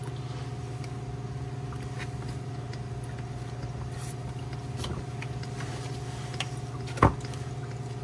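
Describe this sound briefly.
A steady low hum runs throughout.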